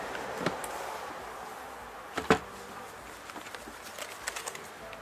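CASO FastVac 500 vacuum sealer's lid being unlatched and opened, with a sharp click about two and a half seconds in, then the freshly sealed plastic vacuum bag crinkling as it is lifted off the sealing bar. A faint steady hiss runs underneath and fades.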